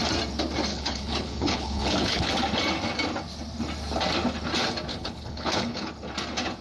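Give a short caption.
JCB tracked excavator's diesel engine running steadily while its bucket digs into a rocky hillside.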